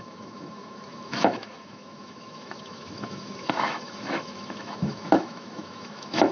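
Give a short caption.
Knife blade knocking on a wooden cutting board as strawberries are cut in half: a handful of sharp, irregularly spaced knocks, some louder than others.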